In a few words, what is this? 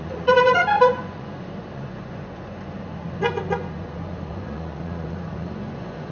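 car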